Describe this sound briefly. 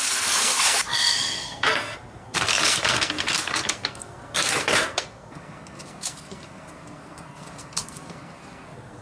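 Kitchen sink sounds: tap water running steadily for a long stretch, with dishes and cutlery clinking and knocking as they are washed and set in a dish rack.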